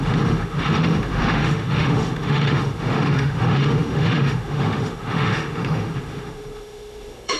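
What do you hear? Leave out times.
Cake-decorating turntable turned by hand while a spatula smooths whipped-cream frosting.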